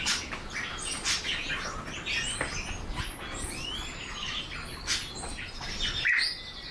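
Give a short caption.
Pet thrushes calling: a steady scatter of short chirps and clicking notes.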